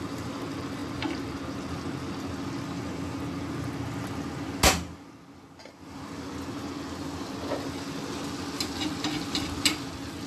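Fish pieces sizzling steadily in sesame oil on a dosa tawa, over a steady low hum. A sharp knock comes about four and a half seconds in, and the sizzle drops away briefly after it. Near the end a flat steel spatula clicks and scrapes against the tawa a few times.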